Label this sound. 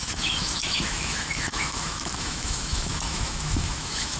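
birds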